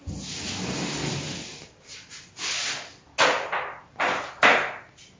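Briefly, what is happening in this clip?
Rubbing and swishing from wallpaper gluing.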